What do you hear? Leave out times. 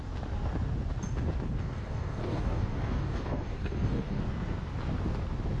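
Wind rumbling on the microphone, a steady low buffeting with outdoor street noise beneath it.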